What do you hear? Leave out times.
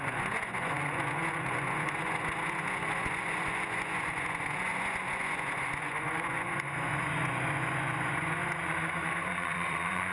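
Gaui 330X quadcopter's electric motors and propellers whirring in flight, heard from a camera mounted on the craft. The pitch keeps wavering up and down as the throttle changes.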